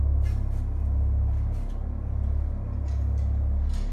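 Steady deep rumble that holds throughout, with faint scuffs and clicks on top.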